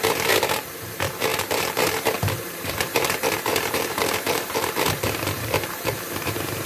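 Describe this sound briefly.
Electric hand mixer running steadily, its twin wire beaters whipping thick apple puree in a bowl, with many small clicks and rattles as the beaters knock against the bowl.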